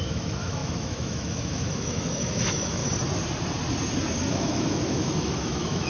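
Steady low rumbling outdoor background noise, with a few faint high chirps and a single sharp click about halfway through.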